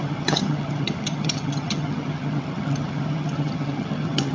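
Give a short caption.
Plastic Lego bricks clicking and clattering as they are handled and set down on a wooden floor.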